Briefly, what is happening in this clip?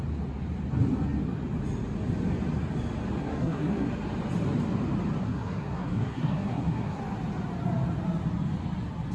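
KVB Stadtbahn light rail train pulling into an underground station: a heavy rumble of wheels on the rails with a whine that falls in pitch as it brakes.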